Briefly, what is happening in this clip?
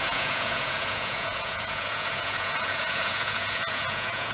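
Hot water poured onto rice sautéed in oil and butter in a steel pot, sizzling and bubbling loudly as it hits the hot pan, slowly dying down while the rice is stirred with a wooden spoon.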